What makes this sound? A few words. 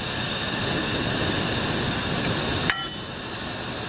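steam locomotive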